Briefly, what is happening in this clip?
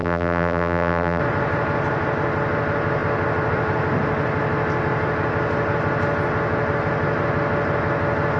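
Steady hum of a ship's onboard machinery: a broad rush with several constant tones over it.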